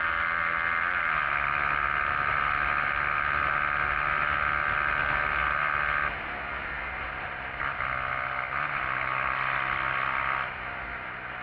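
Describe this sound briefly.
SYM XS125-K motorcycle's single-cylinder engine under way.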